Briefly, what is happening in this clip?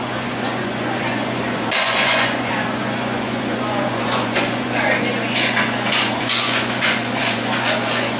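Metal pans and utensils clattering in a commercial pizza kitchen: scattered knocks and clanks.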